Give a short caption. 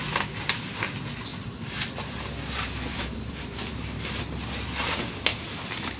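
Thick plastic shipping wrap being cut with scissors and torn open by hand: irregular crinkling, rustling and sharp snips.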